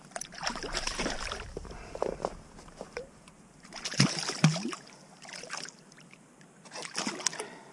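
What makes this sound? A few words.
water splash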